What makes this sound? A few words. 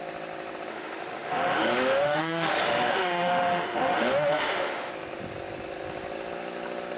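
chainsaw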